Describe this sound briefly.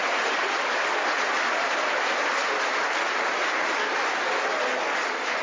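Congregation applauding.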